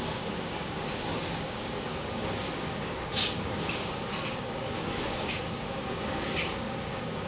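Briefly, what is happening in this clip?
Scattered light clicks and knocks from a faucet's braided sprayer hose, its metal fittings and a plastic utility sink being handled, over a steady low hum.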